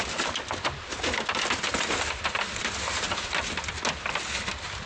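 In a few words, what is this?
wooden pole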